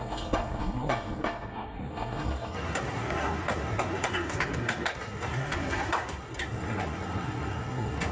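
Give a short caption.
Tandoor oven's gas flame burning with a steady low rumble, with sharp clicks and knocks scattered throughout.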